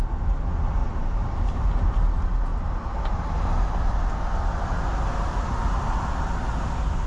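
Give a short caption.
Road noise inside a moving car on a wet street: a steady low engine and tyre rumble with tyre hiss.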